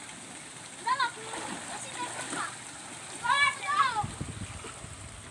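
Splashing and running water in a shallow, muddy stream where boys are wading and working a tarp, with children's high-pitched calls breaking in three times.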